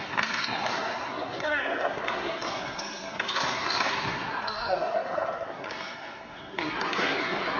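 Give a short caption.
Ball hockey play on a gymnasium floor: repeated sharp clacks of sticks on the ball and the hard floor, with players shouting.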